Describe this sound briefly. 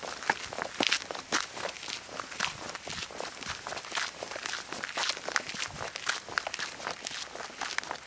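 Footsteps of a hiker walking at a steady pace on a gravel and dirt trail.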